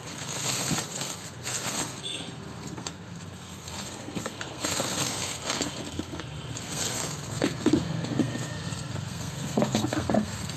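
Clear plastic packing bag crinkling and rustling as a mixer grinder's motor base is pulled out of it. A few sharp knocks about seven and a half and nine and a half seconds in as the plastic base is handled and set down on the counter.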